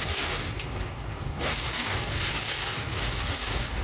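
Plastic bags rustling and crinkling in short spells as wrapped items are handled, with a single sharp knock about half a second in.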